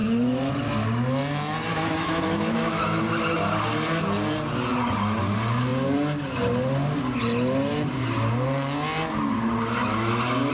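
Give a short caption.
Car drifting: its engine is revved up and down over and over while the rear tyres skid and squeal through the slides.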